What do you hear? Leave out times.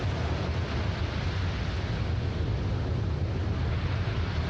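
Loud, steady rushing noise with a deep low rumble underneath, hardly changing in level.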